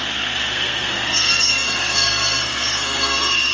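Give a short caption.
SawStop table saw running steadily.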